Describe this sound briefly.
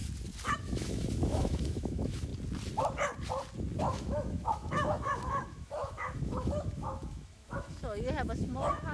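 Several dogs barking in short, repeated barks.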